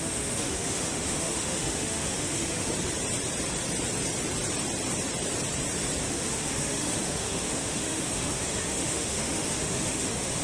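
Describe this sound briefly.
River water rushing steadily over a low concrete weir, an even, unbroken rush of water.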